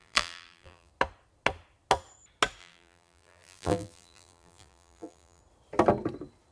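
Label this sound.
axe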